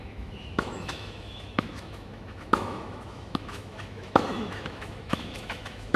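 Rackets hitting the tethered ball of a Yonex Ezon tennis trainer in a two-person forehand drill: a sharp pock about once a second. Lighter ball bounces and running footsteps on the rubber court fall between the hits.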